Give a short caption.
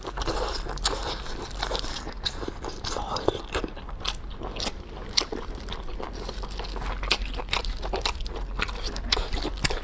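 A person eating razor clams close to a clip-on microphone: wet biting and chewing, with a dense run of small sharp clicks and crunches.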